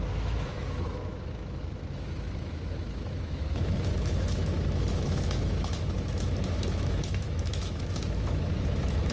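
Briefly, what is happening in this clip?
A Jeep Wrangler's engine idling steadily.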